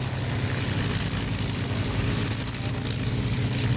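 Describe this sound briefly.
Piston-engined warbird fighters taxiing at low power, led by an F4U Corsair's big radial engine and propeller running close by.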